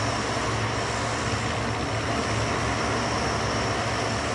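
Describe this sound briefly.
Lockheed C-130 Hercules's Allison T56 turboprop engines running steadily on the ground: a constant drone with a high-pitched whine over it.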